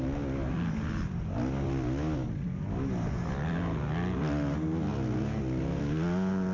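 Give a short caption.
A motocross bike's engine heard onboard, close to the microphone, revving up and dropping back over and over as the throttle is opened and shut through the race's corners and straights.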